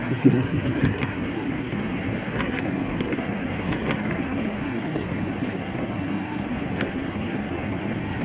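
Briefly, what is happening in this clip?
Steady hum of an idling vehicle engine under an even outdoor hiss.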